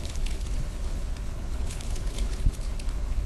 night birds, light snowflakes on paper, low traffic and gas furnace sounds
Slovenia, 12 February 2013, 00:17